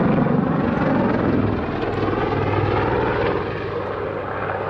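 Westland Lynx helicopter's rotor and twin turboshaft engines as it comes out of a backflip display manoeuvre, loudest at first and slowly fading as it draws away.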